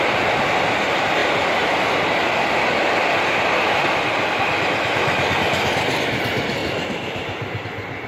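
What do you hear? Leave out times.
Freight train of hopper wagons rolling past, its steel wheels running over the rails with a steady rumble and clatter.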